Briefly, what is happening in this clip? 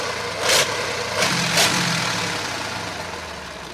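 Water-cooled 60° 23-litre V12 gasoline engine running on its short open exhaust stacks.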